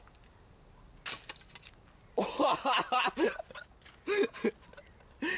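Speargun shot at close range: the spear strikes an iPhone 7 taped to a tree trunk with one sharp crack about a second in, a few small ticks after it. A man's voice exclaims in short bursts afterwards.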